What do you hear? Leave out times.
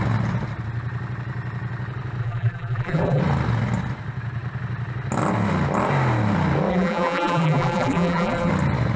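Yamaha MT-07 parallel-twin engine through an aftermarket Termignoni slip-on, revved up and down several times.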